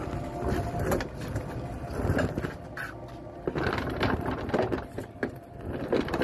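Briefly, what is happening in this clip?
Small cart's wheels rolling over a concrete tunnel floor.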